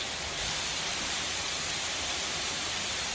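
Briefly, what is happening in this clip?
Steady heavy rain falling on a street, lawn and trees, with a few sharper taps of drops landing close by.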